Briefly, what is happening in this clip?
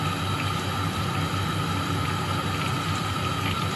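Flour-coated chicken pieces sizzling and crackling in hot oil in a wok, over a steady low hum.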